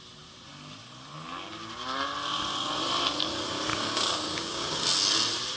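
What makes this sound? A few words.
car engine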